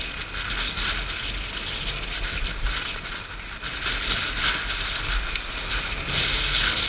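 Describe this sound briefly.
Honda XR250 Tornado single-cylinder four-stroke dirt bike running along a rough gravel track, its engine note swelling and easing, with wind buffeting the microphone.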